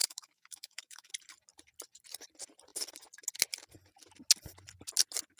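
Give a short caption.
Close-miked eating: crisp crunches and chewing of raw green chillies and panipuri shells, a rapid run of sharp crackling clicks.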